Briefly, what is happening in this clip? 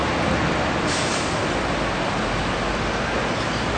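Scania R 730 truck's V8 engine at full power hauling a 296-tonne, 90-metre train of container trailers slowly past, with a steady heavy rumble of the engine and of many trailer wheels rolling.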